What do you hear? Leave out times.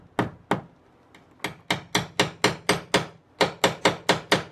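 Claw hammer tapping small model railroad track nails down through the ties into the roadbed.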